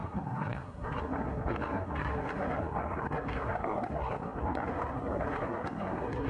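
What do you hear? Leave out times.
Wind buffeting the microphone while riding a motorbike, with the bike's engine running steadily underneath.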